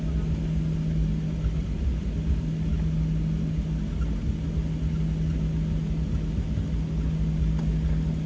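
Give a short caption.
Steady cabin noise inside a Boeing 737-700 taxiing on the ground: a constant low hum over a rumble from its CFM56-7B engines at taxi power and the wheels rolling.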